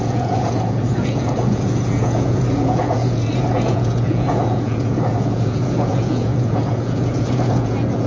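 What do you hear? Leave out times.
Siemens-built BTS Skytrain EMU-A train running between stations, heard from inside the car: a steady low hum with rolling noise over it, with faint voices now and then.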